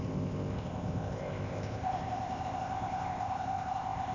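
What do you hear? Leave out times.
Wooden abra water taxi's inboard diesel engine running steadily under way: a low drone with a steady whine over it, and water wash.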